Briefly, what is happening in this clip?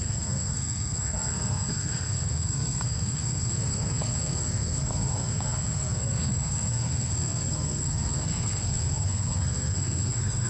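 Steady, high-pitched drone of insects chirring in the forest canopy, holding two unbroken tones, over a low steady rumble.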